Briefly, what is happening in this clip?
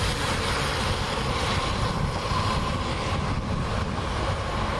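Approaching diesel-hauled freight train rumbling steadily.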